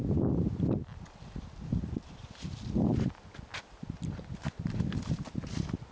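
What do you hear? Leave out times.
Footsteps and rustling through dry shrubs and grass, with many short irregular clicks and low thumps.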